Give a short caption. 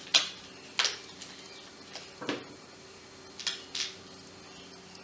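Screwdriver driving screws into an Orpat HHB-157E hand blender's plastic body.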